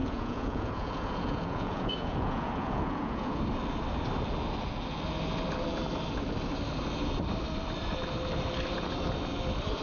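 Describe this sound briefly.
Cake Kalk electric motorcycle riding through city traffic: road and wind noise with a thin motor whine that rises in pitch as the bike speeds up and falls again as it slows.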